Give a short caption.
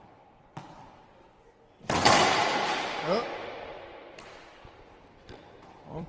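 Racquetball rally: the hollow rubber ball is struck by the racquets and cracks off the court walls.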